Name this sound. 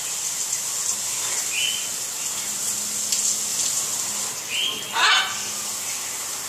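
parrot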